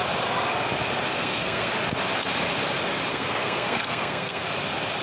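Steady street traffic noise: cars, vans and trucks passing on a busy city road, an even rush of engine and tyre sound.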